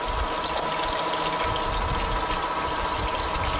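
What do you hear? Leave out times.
Fishing boat's engine running steadily, with a constant hum and the wash of water around the hull.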